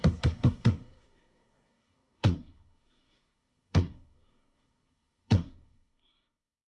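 The French theatre's 'trois coups': a wooden staff (brigadier) struck on the stage floor. A quick run of knocks, about five a second, stops a little over half a second in. Then three single heavy knocks follow about a second and a half apart, each ringing briefly, the signal that the play is about to begin.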